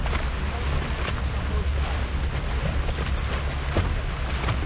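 Boat motor running with a steady low hum as the boat moves through choppy water, under wind buffeting the microphone and water rushing and slapping against the hull.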